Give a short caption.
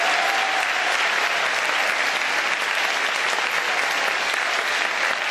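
A large audience applauding in an auditorium.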